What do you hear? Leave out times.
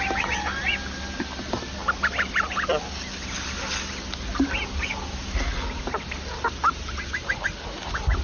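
A flock of white domestic geese calling with short honks, many calls overlapping and scattered irregularly.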